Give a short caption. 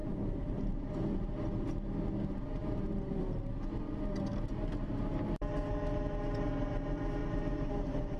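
Claas Jaguar 890 self-propelled forage harvester running steadily as it chops grass and blows it into a trailer: a loud drone with several steady whining tones over a deep rumble.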